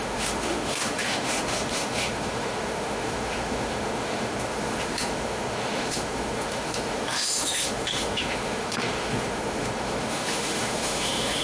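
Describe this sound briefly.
Knife work on a pufferfish on a wooden cutting board: scattered clicks and taps.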